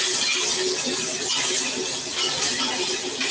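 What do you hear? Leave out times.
Peppers and onions sizzling in a skillet, with a range hood fan running and several short shakes of garlic powder over the pan.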